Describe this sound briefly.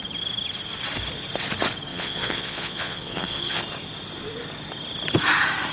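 Insects chirping in high, pulsing tones that run on steadily.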